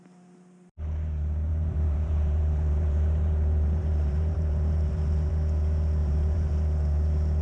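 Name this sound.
outboard motor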